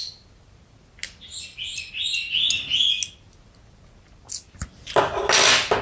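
Pet birds chirping: one short high chirp at the start, then a quick run of short notes. About five seconds in comes a louder noisy burst lasting about a second and a half.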